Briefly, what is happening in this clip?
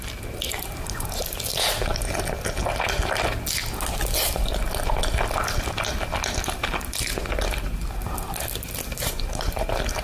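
Close-miked eating.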